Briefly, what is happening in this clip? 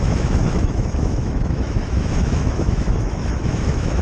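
Steady, loud wind noise buffeting the microphone of a GoPro Hero Session stuck to the outside of a car driving at road speed, mixed with the car's road noise and a steady high hiss.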